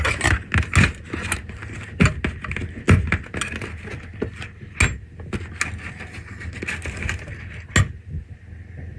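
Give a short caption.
Steel scissors, clamps and tweezers clicking and clinking against each other and the tabletop as they are turned over by hand: scattered light clicks.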